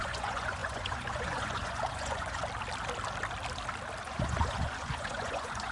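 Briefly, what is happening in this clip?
Water in a home aquarium trickling and splashing steadily, with many fine crackles.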